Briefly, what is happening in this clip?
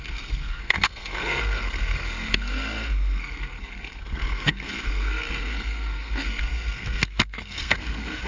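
Dirt bike engine running under load, revving up and down with the throttle as the bike is ridden over rough trail. The audio cuts out for an instant a few times.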